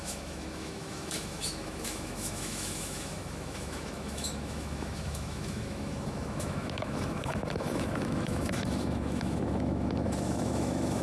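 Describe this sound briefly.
City bus engine running while the bus stands at a stop, heard from inside the cabin.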